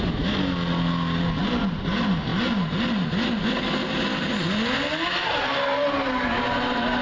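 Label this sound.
motorcycle engine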